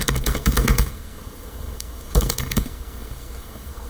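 Typing on a computer keyboard in two short flurries of keystrokes, the first in the opening second and the second about halfway through.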